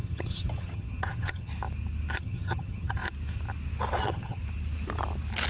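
Folding knife cutting garlic cloves on a wooden cutting board: irregular sharp taps of the blade on the board, over a steady low hum.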